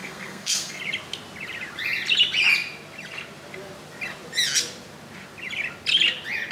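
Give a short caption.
Budgerigars chirping and chattering: many short, sharp calls in quick, irregular succession.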